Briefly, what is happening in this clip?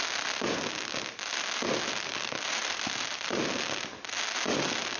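A 200-gram consumer firework cake firing its 13 shots of flaming balls with reports.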